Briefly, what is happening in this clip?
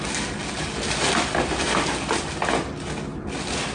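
Tissue paper and gift bags rustling and crinkling as they are handled, with small irregular taps and rustles.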